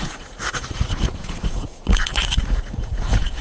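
Dry crunching and crackling in dry grass and gravel, in short irregular bursts, loudest in a cluster about two seconds in.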